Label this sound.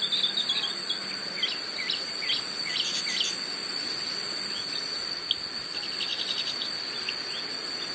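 weaver bird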